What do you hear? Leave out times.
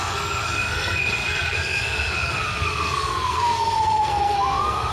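An emergency vehicle's siren wailing.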